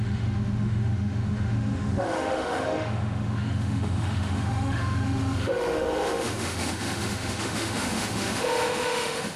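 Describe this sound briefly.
GE ES44AC diesel locomotives passing under power with a deep engine drone.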